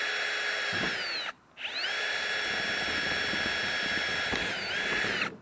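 Cordless drill running at high speed, boring through the pipe tee fitting and nipple of a kayak cart frame to make a hole for a locking pin. A steady whine stops briefly a little under one and a half seconds in, winds back up, and then winds down and stops near the end.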